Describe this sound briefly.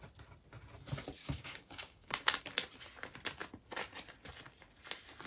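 Clear plastic binder pocket page rustling and crinkling as cards are slid into and out of its pockets, with irregular soft clicks and taps.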